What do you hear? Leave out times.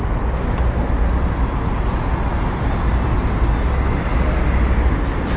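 Steady low rumble from a car.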